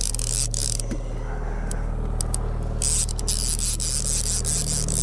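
Boat's outboard motor running steadily at trolling speed, a low even hum with a hiss over it.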